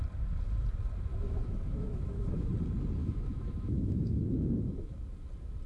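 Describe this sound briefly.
Wind buffeting the microphone of a camera riding on a moving bicycle.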